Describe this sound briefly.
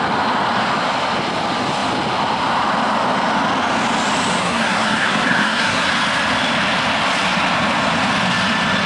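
Boeing 737-800's CFM56-7B turbofan engines running as the jet taxies.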